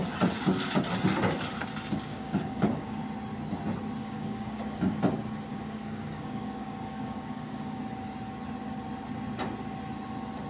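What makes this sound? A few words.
excavator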